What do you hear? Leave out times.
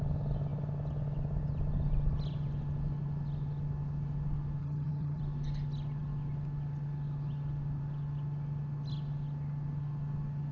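Outdoor ambience.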